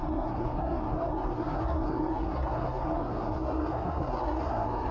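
Steady road and engine noise of a car at highway speed, heard inside the cabin as a continuous low rumble. A steady hum sits on top of it and fades about four seconds in.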